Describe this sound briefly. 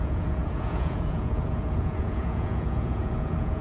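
Dennis Trident double-decker bus under way, heard from inside on the upper deck: a steady low drone of engine and road noise with little change.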